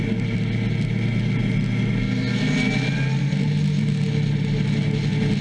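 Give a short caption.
Motorcycle engine heard close up from an onboard camera, running steadily under way. Its note rises and falls with the throttle and dips briefly several times.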